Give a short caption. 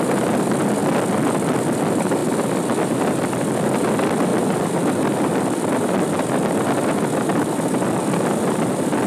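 Steady rush of wind and road noise from a vehicle moving along a paved road, buffeting the microphone, with no distinct engine tone and no breaks.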